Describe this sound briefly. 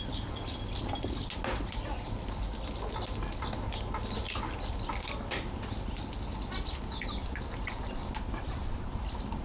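Domestic ducks quacking.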